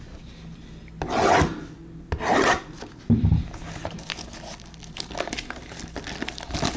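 Cardboard trading-card hobby box handled and slid against a surface: two loud scraping rubs, a knock a little after three seconds in, then lighter clicks and rustles as it is turned over in the hands.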